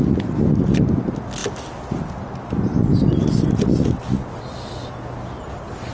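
Wind buffeting the microphone in gusts, a low rumble that dies down about three and a half seconds in, with a few light clicks and scrapes of a knife cutting a vegetable.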